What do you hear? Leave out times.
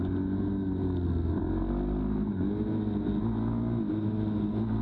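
Pit bike's single-cylinder engine heard from on board, its revs rising and falling through the corners of a tight track.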